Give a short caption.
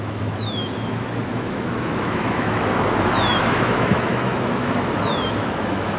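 A vehicle passing.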